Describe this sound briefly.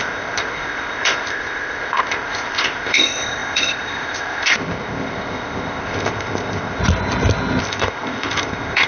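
Irregular metal clicks and clinks of a socket wrench working the adjusting bolts on a Zamboni's horizontal auger drive, as they are turned in to tension the auger chain, over a steady hum.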